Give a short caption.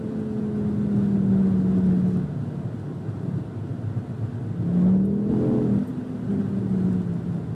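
Volvo V50 T5's turbocharged five-cylinder engine, heard from inside the car at full throttle on track: its note climbs and drops repeatedly as it pulls through the gears.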